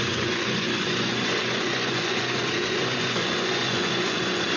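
P.I.T. PST20H-70A/1 20-volt cordless jigsaw running steadily as its blade cuts through a thick wooden board. Under the sawing noise there is a constant high motor whine.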